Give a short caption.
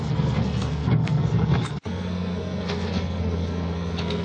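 Diesel engines of construction equipment running steadily: a wheel loader.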